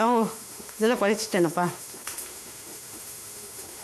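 Onion, garlic and chillies frying in oil in a kadai: a steady, soft sizzle, heard on its own after a voice stops about two seconds in.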